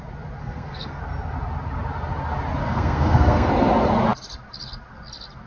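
A rushing noise swells louder for about four seconds and cuts off abruptly. Short, high chirps from tree swallows at the nest box come once about half a second in and then several times in quick succession after the noise stops, as an adult lands at the entrance hole.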